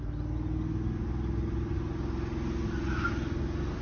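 Porsche Cayenne's swapped-in 4.8-litre V8 under hard acceleration, heard from inside the cabin, its pitch climbing steadily and getting louder, with an upshift near the end.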